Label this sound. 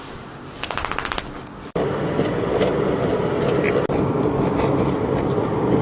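car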